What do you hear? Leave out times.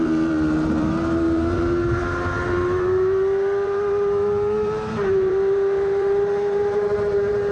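Yamaha R6 inline-four sport bike engine screaming near the top of its rev range at racing speed. Its pitch sags and climbs through the corners.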